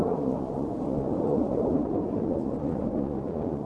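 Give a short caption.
Two fighter jets flying overhead: a loud, steady jet-engine rumble that holds throughout.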